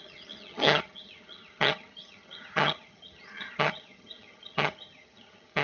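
A short, sharp tick repeating evenly about once a second, with faint high chirping, like small birds, in the background.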